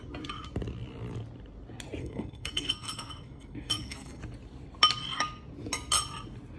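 Spoon or cutlery clinking against a ceramic soup bowl: a series of separate sharp clinks, each ringing briefly. A brief voice sound comes right at the end.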